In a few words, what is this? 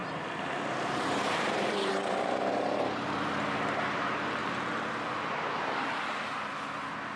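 car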